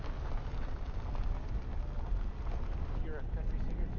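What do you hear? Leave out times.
Wind buffeting a microphone mounted on the hood of a pickup truck, with tyre and road noise from driving a gravel road.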